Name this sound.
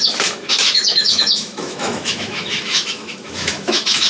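bird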